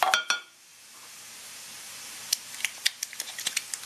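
A metal soup can being scraped out and tapped to empty the last of the cream of mushroom soup into a casserole dish: two loud knocks near the start, then a run of quick light clicks and taps over the last second and a half.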